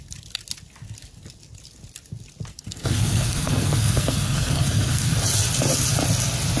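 Soft, faint handling of floured dough, then a steady sizzle of verguny dough pastries frying in a cast-iron skillet as they are turned with a knife and fork, cutting off suddenly. Near the end comes a single loud knock.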